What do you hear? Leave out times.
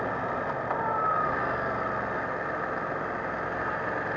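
Muffled, steady riding noise of a BMW F 900 R motorcycle slowing from about 50 km/h: wind and road rush with the bike's parallel-twin engine faint underneath.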